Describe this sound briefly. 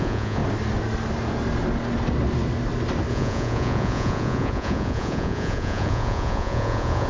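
A 40 hp outboard motor running steadily with the boat at speed, under a constant hiss of water rushing past the hull and wind.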